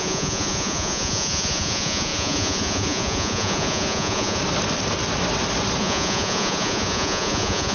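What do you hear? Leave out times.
Running 1983 Colines 200 bubble film extrusion line: a steady dense hiss of machinery with a faint steady hum.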